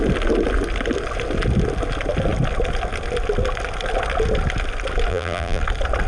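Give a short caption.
Water heard through an action camera's waterproof housing while snorkeling.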